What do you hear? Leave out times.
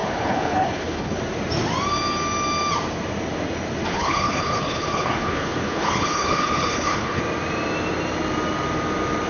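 1991 Maho MH 600 E2 CNC milling machine running.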